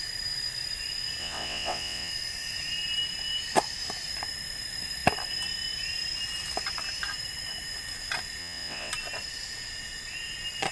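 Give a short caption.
A few sharp clicks of a small knife striking a plastic food container as chilies and tomato are sliced on it. Behind them, forest insects chirp in a steady repeating pattern over a high continuous drone.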